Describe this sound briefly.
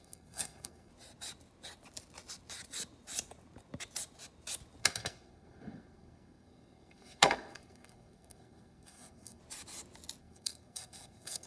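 Kitchen knife cutting and peeling a mango by hand: a run of small cutting clicks and scrapes.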